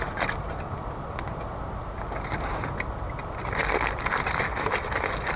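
Aluminium foil crinkling in the hands as a foil-wrapped food parcel is opened, a dense burst of crackles about three and a half seconds in, over the scattered pops of a campfire.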